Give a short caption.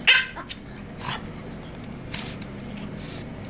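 Boston terrier begging for food with short yips and a longer wavering 'talking' vocalization.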